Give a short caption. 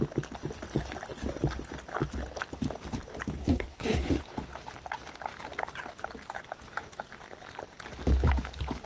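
Two dogs eating chopped food from wooden bowls: rapid wet chewing, smacking and licking, with many clicks of teeth and muzzles against the bowls.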